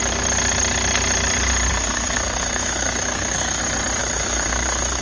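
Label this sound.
diesel engine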